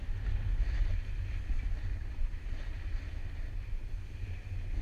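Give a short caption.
Wind buffeting the microphone while riding downhill on a snowboard or skis, a steady low rumble, with the hiss and scrape of edges sliding over packed, groomed snow that swells and fades with the turns.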